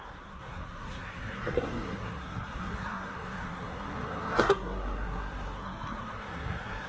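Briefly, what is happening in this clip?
Steady road-traffic rumble from vehicles crossing the bridge overhead.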